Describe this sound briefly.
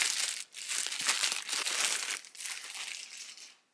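Clear plastic bag and white wrapping paper crinkling and rustling as a wrapped cosmetic pouch is handled and unwrapped by hand.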